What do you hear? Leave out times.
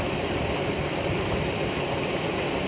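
Steady rushing noise of wind on the microphone, with no distinct events.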